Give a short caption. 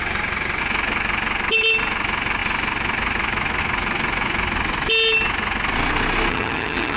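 Diesel engines of a backhoe loader and a tipper truck running steadily.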